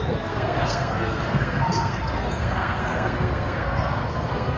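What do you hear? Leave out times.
Basketball game sounds on a hardwood court in a large gym: a ball bouncing with many short knocks, over a constant background of player and spectator voices, with a few brief high tones now and then.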